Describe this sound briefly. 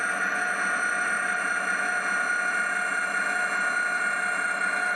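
Model freight train rolling past on the layout's track: a steady mechanical running sound with a steady high whine and no break.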